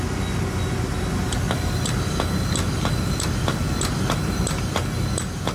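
Hydraulic bolt-tensioning pump running under a steady low rumble; about one and a half seconds in it starts stroking with sharp, even clicks about three a second and a faint high whine as it builds pressure.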